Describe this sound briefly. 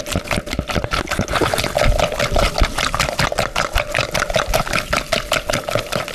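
A fork rapidly beating eggs with chopped tomato and onion in a plastic bowl.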